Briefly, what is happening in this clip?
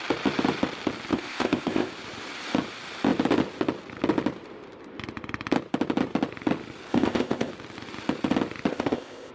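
Fireworks going off: quick clusters of sharp bangs and pops from bursting aerial shells, with crackling and hissing between them.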